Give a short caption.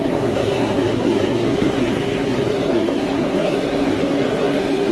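Jenny electric piston air compressor running steadily as it pumps its tank up toward 175 PSI, a dense hum with a fast even pulsing.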